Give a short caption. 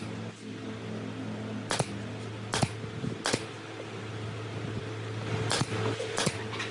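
Pneumatic nail gun firing brads into pine strips, eight sharp shots at uneven intervals over a steady low hum.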